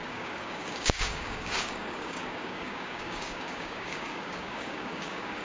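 Small paper packet being handled: a sharp knock about a second in, then a brief loud crinkling rustle that fades within a second, with faint handling ticks around it.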